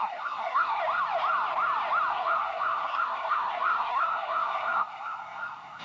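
Police car siren on a fast yelp, its pitch jumping up and sliding down about three times a second. It drops a little in loudness near the end and then cuts off.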